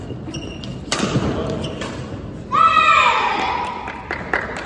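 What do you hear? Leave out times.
Badminton rally: sharp clicks of rackets striking the shuttlecock and thuds of footwork on the wooden court.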